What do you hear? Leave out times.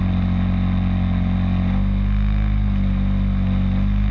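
A single-engine Cessna's piston engine and propeller droning in flight, with air rushing over the externally mounted camera.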